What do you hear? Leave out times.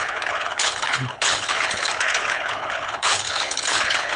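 Marbles rolling and clattering down a GraviTrax plastic marble-run tower.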